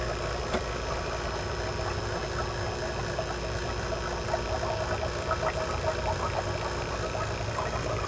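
A/C evacuation vacuum pump running steadily, pulling a vacuum on a car's air-conditioning system: a constant motor hum with a light, rapid chatter.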